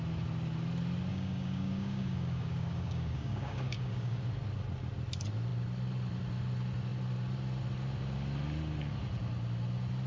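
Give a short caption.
Side-by-side UTV engine running under varying throttle, its pitch rising and falling repeatedly as it speeds up and slows.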